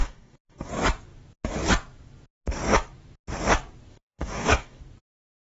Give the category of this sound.
Sound effects > Objects / House appliances